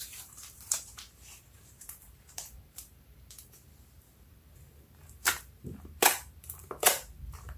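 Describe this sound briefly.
Glossy slime being pressed, stretched and folded by hand, making irregular sharp pops and clicks, thick in two clusters with a quieter stretch between them.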